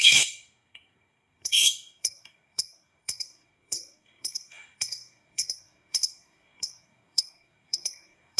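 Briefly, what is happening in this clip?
Lovebird giving its long 'ngekek' chattering trill. A few separate shrill chirps come first.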